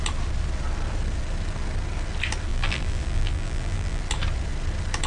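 Scattered clicking at a computer's mouse and keyboard: about eight light, sharp clicks, some in quick pairs, over a steady low hum.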